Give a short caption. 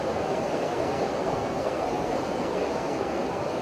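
Rushing creek water running through small rapids, a steady, even rush.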